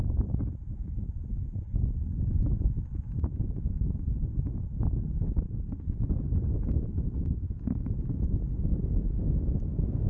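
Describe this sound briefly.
Wind buffeting the microphone while riding downhill: a loud, steady rumbling rush.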